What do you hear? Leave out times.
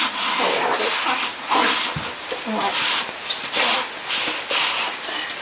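Hand dishwashing in a sink of soapy water: a cup scrubbed with a sponge mitt and hands swishing through the water, in irregular bursts of rubbing and splashing.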